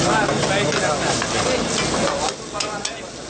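A metal ladle scrapes and clinks against a steel frying pan as a gravy is stirred, over a light sizzle of frying. The clinks come thickest in the middle, and the sound drops quieter about two and a half seconds in.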